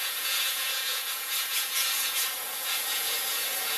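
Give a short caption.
Airbrush spraying paint onto a brass model locomotive body: a steady hiss of air and paint, with small swells as the brush is moved around. The airbrush has its biggest tip fitted and is running flat out rather than being throttled.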